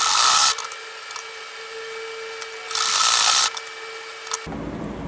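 Usha sewing machine stitching in two short runs, each about a second long and about three seconds apart, as a Velcro strip is sewn onto towelling fabric.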